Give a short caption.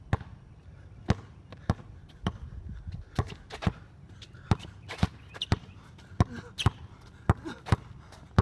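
Basketball dribbled on a concrete court.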